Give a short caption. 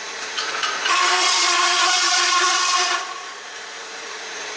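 High-speed carbide circular saw cutting metal tube in an automatic cycle.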